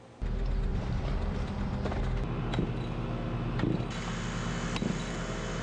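A large engine running steadily, coming in abruptly about half a second in, with several sharp knocks over it.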